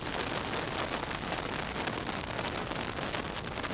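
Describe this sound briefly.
Steady rush of wind on the microphone with road and engine noise from a SYM scooter cruising at motorway speed.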